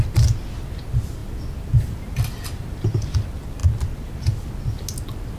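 Computer keyboard keys and mouse buttons clicking now and then: a dozen or so faint, irregularly spaced clicks.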